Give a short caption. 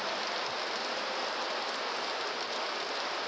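Heavy rain falling steadily on trees and foliage, a constant hiss with a few single drops ticking close by.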